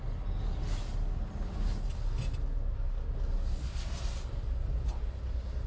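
Semi truck's diesel engine running steadily at low speed as the truck and trailer creep around a lot, with a couple of short hisses about a second in and around four seconds in.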